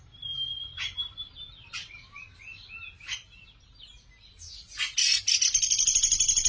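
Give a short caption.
Pelatuk beras, a small woodpecker, calling from its cage.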